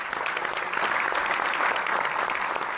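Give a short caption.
A crowd applauding, many hands clapping together at an even level.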